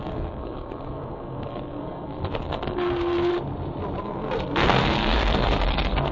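Loud, distorted road and engine noise inside a moving car, recorded by a dashcam. About four and a half seconds in it jumps to a harsher, louder rushing noise.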